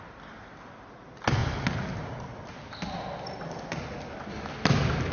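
Table tennis ball ticking off bats and table in quick succession, a few hits a second, in a large echoing hall. Two much louder thuds stand out, about a second in and again near the end, each ringing on briefly in the room.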